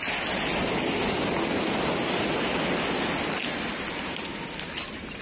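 Sea surf washing onto a sandy beach: a steady rush of noise that swells up just after the start and eases slightly in the second half.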